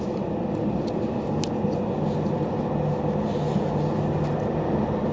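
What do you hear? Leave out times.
Interior running noise of a JR Hokkaido 789 series electric limited express pulling out of a station and gathering speed: a steady rumble of wheels on rail with a motor hum.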